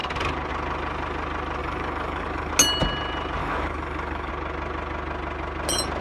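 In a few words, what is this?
engine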